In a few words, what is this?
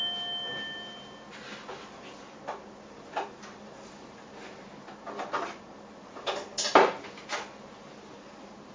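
train chime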